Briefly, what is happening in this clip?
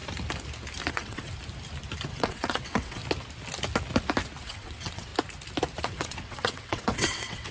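Raindrops tapping on a tarp overhead.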